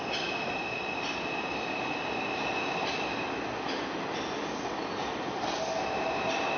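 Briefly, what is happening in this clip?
New York City subway train running along the station platform: a steady rumble of steel wheels on the rails, with a high wheel squeal that comes and goes.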